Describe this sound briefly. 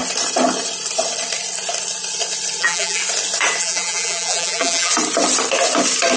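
Paneer cubes sizzling as they fry in hot oil in a non-stick pan, with a steady hiss and scattered clicks and knocks from a wooden spatula turning them.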